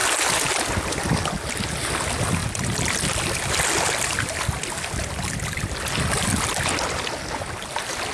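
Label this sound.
waves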